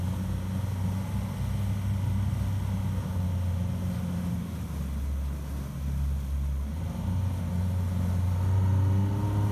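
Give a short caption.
Outboard motor on a rigid inflatable boat running in gear in a test tank, its propeller churning the water.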